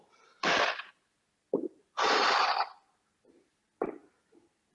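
Hard, breathy exhalations of a man catching his breath after burpees: two long forceful breaths out, the first about half a second in and the second about two seconds in, with shorter breaths or grunts between and after them.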